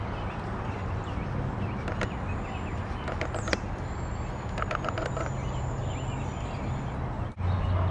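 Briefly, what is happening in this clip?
Outdoor ambience.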